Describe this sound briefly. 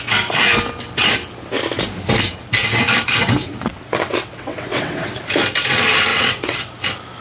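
Handling noise as a camera is picked up and swung round.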